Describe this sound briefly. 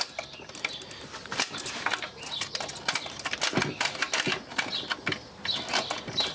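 Irregular clicks and clacks of a BSR record changer's plastic speed-selector and start/auto control levers being worked back and forth by hand. The levers are stiff from not being used in a long time.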